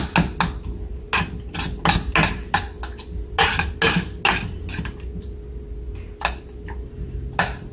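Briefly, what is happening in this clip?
A metal spoon stirring thick strawberries and syrup in a stainless steel saucepan, clinking irregularly against the pan's sides and bottom as cornstarch is worked in to break up clumps.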